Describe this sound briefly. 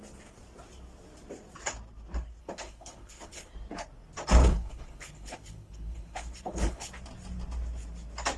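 Household knocks and clicks.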